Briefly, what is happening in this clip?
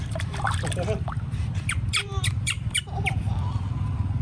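Water splashing and dripping in a plastic basin as a baby monkey is washed by hand.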